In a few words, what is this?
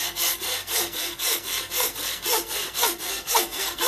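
hand saw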